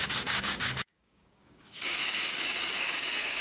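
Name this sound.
sandpaper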